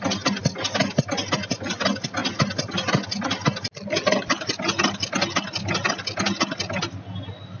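Automatic chain-making machine forming small wire chain links, its mechanism clattering in a fast, even rhythm of many metallic strokes a second over a steady hum. The clatter stops near the end, leaving only the low hum.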